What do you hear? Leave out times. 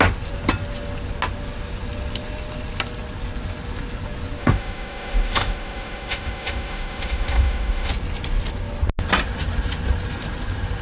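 Water boiling in a stainless-steel pot over a steady rushing background, with scattered clinks of a metal utensil against the pot as Chinese broccoli is stirred.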